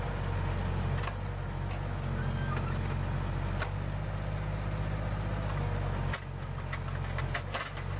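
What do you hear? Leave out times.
Case Super K backhoe loader's diesel engine running steadily while the hydraulic backhoe arm digs, the engine note dipping briefly as the arm works. Short knocks and clanks from the arm and bucket come a few times.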